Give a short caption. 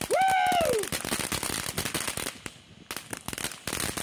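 Warrior ground fountain firework spraying sparks.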